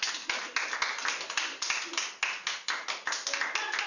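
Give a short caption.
A small group of people clapping, many quick, uneven hand claps with a few voices mixed in.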